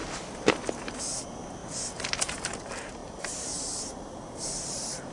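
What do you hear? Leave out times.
Aerosol spray paint can hissing as a freight car is painted.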